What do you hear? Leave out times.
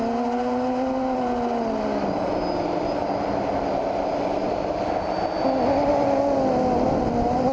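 Multirotor's brushless motors (SunnySky 2216 1100kv) spinning 9x5 props in flight, a steady whine whose pitch falls and climbs with the throttle.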